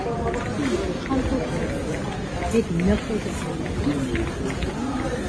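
Indistinct voices of shoppers talking in a crowded store, with faint clicks and rattles among them.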